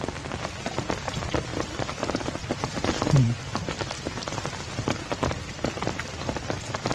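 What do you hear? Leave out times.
Heavy rain falling steadily, a dense patter of many drops.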